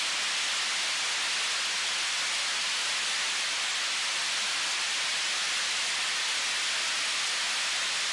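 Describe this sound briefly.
Pouring rain: a loud, steady, even hiss with no change throughout.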